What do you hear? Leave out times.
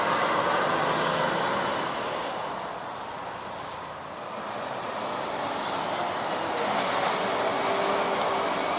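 Heavy lorries driving past at low speed, their engines and tyres swelling and fading in turn over steady traffic noise.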